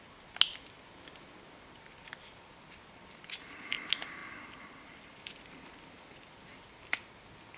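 Rubber boot being worked by hand onto a small plastic door courtesy-light switch: a few light clicks and a soft rubbing of rubber on plastic. One click comes about half a second in, a short cluster around three and a half seconds in, and another near the end.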